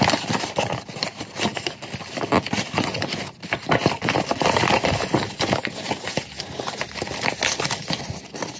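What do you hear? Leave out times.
Sheet of letter-size paper crinkling and rustling in the hands, with irregular sharp crackles as its pre-creased folds are crimped and squeezed flat.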